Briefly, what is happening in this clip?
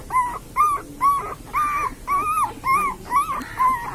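Newborn puppies whimpering and squeaking in their sleep.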